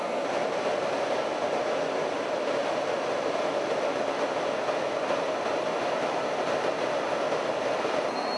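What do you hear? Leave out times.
Steady jet engine and airflow noise heard inside the cockpit of an F-16 fighter jet in flight, an even rushing hum that holds the same level throughout.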